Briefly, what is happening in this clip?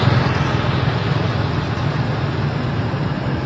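A motor vehicle going by on the road.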